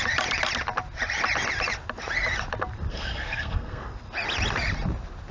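Baitcasting fishing reel being worked while a hooked fish is fought: a clicking, whirring reel sound in bursts about a second long with short pauses between, from the handle being cranked and line being drawn in.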